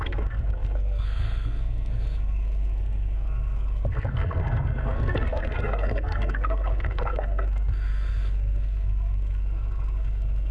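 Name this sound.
scuba bubbles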